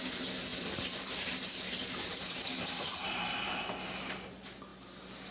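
Kitchen sink faucet running while hands are washed under it, shut off about three seconds in, with a fainter trickle dying away about a second later.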